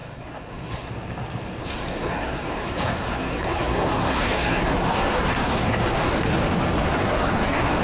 North Capitol Street, Washington, DC, USA - Union Station Metro
Down in the metro station at Union Station.
Thursday afternoon.